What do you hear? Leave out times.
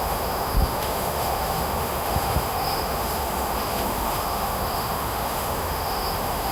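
Insects chirping steadily in a high-pitched pulsing drone.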